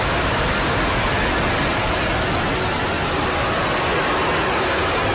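Very loud, steady static-like noise that fills every pitch, an overdriven and heavily distorted soundtrack, with faint wavering tones just showing through.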